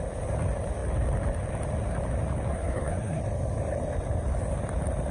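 Steady engine and road rumble of a moving vehicle, an even drone with no breaks.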